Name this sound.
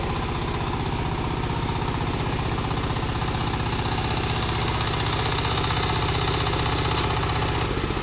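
power tiller engine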